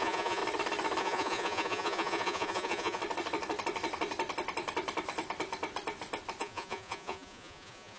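Model V4 Stirling engine running with a rapid mechanical clatter that slows steadily and fades until it stops about seven seconds in.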